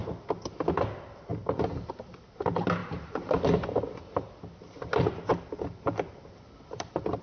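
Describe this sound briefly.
Irregular knocks, clicks and clunks from hand work on a car, with tools and parts being handled. The knocks come in uneven clusters throughout.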